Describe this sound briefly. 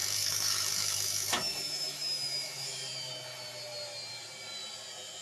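Washing machine's brushed drive motor running at speed with one worn carbon brush sparking at the commutator.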